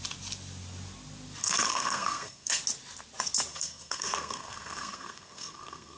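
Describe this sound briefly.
Clicks and knocks on a plastic circle-track cat toy as a kitten paws at it, with the plastic ball rolling around the track.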